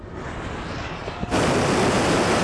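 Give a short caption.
Race cars launching and passing in a string of short cuts. A Red Bull RB8 Formula 1 car's 2.4-litre V8 screams up in pitch and drops back at each quick upshift, alternating with bursts of loud rushing noise.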